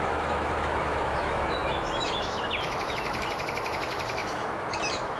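Birds calling against steady outdoor background noise: brief chirps, then a fast, even trill, and a sharper call a little after four and a half seconds in. A low rumble stops about one and a half seconds in.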